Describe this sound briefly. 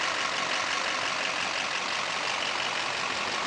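Duramax 6.6-litre V8 turbo diesel idling steadily, heard close up under the open hood.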